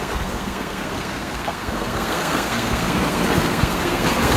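Sea waves washing on a rocky shore, with wind blowing across the microphone. About halfway through, a low steady hum comes in and grows a little louder.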